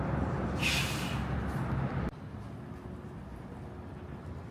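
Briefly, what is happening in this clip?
A city bus's diesel engine runs loudly, its pitch shifting.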